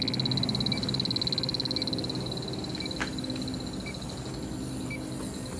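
Bacharach H10 Pro refrigerant leak detector sounding its rapid, high-pitched pulsing alarm as the probe picks up refrigerant. The alarm fades out about halfway through and gives way to a faint tick about once a second, over a low steady hum. The hit comes at a beer case, and the technician can't say whether it is a real leak or a fluke.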